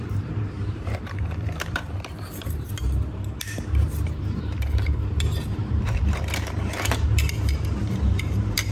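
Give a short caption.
Hard plastic toy food and kitchen pieces clicking and clattering as they are picked up, handled and knocked together, with a low rumble underneath.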